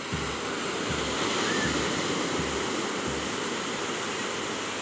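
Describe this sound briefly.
Surf breaking and washing onto the beach, a steady rushing.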